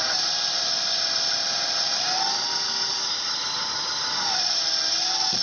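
Electric hydraulic pump of a 1/14-scale RC backhoe loader running with a steady whine, its pitch shifting up and down as the excavator arm's hydraulic cylinders are worked. A single sharp click near the end.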